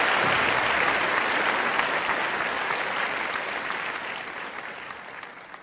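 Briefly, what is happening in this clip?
Audience applauding, many hands clapping at once.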